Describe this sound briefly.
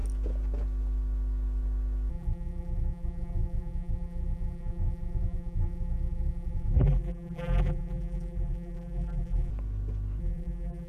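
Steady mains hum, at about 50 Hz with its overtones, from an ungrounded turntable and phono preamp played through a Technics SC-HD550 system; the hum comes from the missing ground connection.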